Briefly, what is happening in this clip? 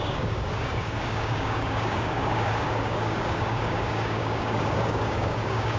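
Electric DC outboard-style boat motor driving the propeller at full throttle: a steady low hum under the rush of churning wake water and wind on the microphone.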